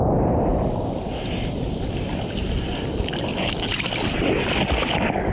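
Surf whitewater rushing and splashing against a surfboard, picked up close to the water surface with wind buffeting the microphone. A higher spray hiss joins about a second in.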